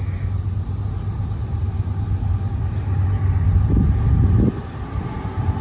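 Low diesel rumble of the approaching CSX freight train's locomotives, steady and slowly growing louder. Wind buffets the microphone about three and a half seconds in.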